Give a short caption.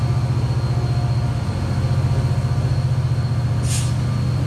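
Diesel locomotive running with a steady, pulsing low rumble.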